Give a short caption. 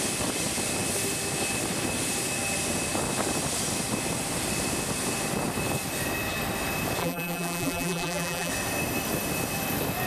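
Passenger train rolling slowly past on the curved track, with a loud steady rumble of wheels on rails and a thin, continuous, high-pitched squeal of wheel flanges grinding against the rails through the curve.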